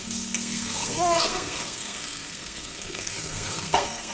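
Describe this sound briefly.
Marinated chicken pieces frying in hot oil in a metal kadai, sizzling steadily, while a metal spatula stirs them and now and then scrapes or knocks against the pan.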